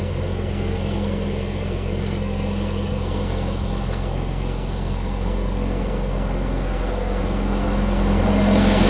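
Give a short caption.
The Kubota V2403 four-cylinder diesel engine of an Atlas Copco XATS138 portable air compressor idling steadily.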